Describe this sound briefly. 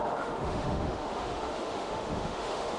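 Strong gusty wind blowing across the microphone.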